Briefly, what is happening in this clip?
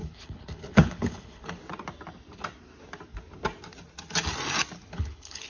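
Irregular clicks and taps of hands handling a black panel and picking at a strip of masking tape on it.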